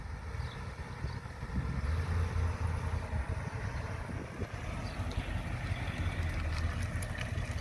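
Ford Econoline E350 motorhome driving slowly past, its engine running with a low drone that grows louder about one and a half seconds in as it comes close and stays loud while it goes by.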